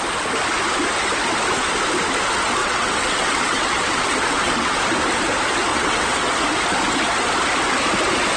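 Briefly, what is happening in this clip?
Steady rush of falling water, as from a spa spillway pouring into a pool, unchanging throughout.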